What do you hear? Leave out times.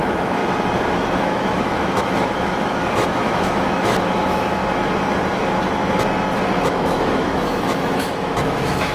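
Passenger train running at a station platform: a steady, loud noise from the train with a few sharp clicks scattered through it.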